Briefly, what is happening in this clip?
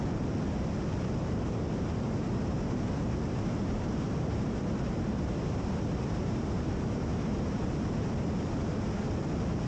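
A 75-tonne-class kerosene and liquid-oxygen rocket engine firing in a static combustion test: a loud, steady, unbroken rumble, strongest in the low end, that holds the same level throughout.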